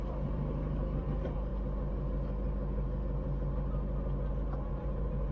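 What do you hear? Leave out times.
Car driving at a steady pace, heard from inside the cabin: a steady low rumble of engine and road noise with an even hum.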